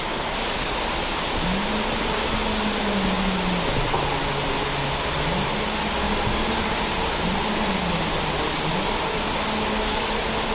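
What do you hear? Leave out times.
Outdoor rural ambience.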